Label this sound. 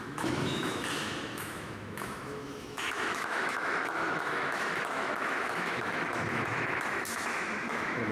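applause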